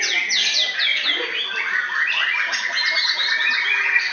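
White-rumped shama singing a long, unbroken run of quick down-slurred whistles and rapid rattling trills.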